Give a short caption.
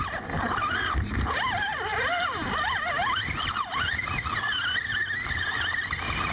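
Axial AX10 RC rock crawler's electric motor and gear train whining close to the frame-mounted camera, rising and falling in pitch as the throttle changes, with knocks and scrapes of the tyres and chassis against rock.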